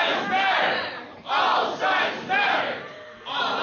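A group of voices shouting a protest chant in unison, about six short shouts in a rough rhythm.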